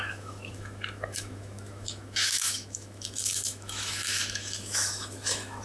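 Biting into and chewing the crisp wafer cone of a Nestlé Drumstick chocolate ice cream cone, close to the microphone. There is a sharp crunch about two and a half seconds in, followed by smaller crunches as it is chewed.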